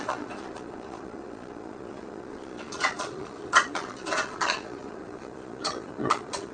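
Irregular clinks and knocks of kitchen cupboards and dishes being rummaged through, over a steady low hum.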